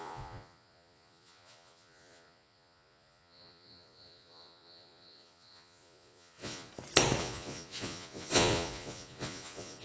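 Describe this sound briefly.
High-pressure hand pump charging a PCP airgun: a long run of evenly spaced air strokes.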